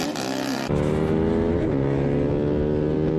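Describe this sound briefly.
Sport motorcycle engines accelerating hard, their pitch climbing and dropping back again and again as they shift up through the gears.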